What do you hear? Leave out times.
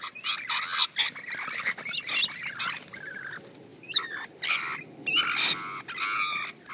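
Rainbow lorikeets fighting, screeching and squawking in harsh, shrill bursts broken by short pauses.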